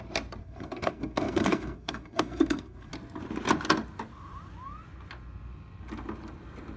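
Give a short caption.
Sanyo VWM-900 VCR taking in a VHS cassette: a run of clicks and clunks from the tape-loading mechanism.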